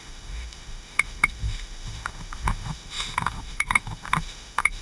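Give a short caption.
Paintball markers firing: sharp pops scattered through.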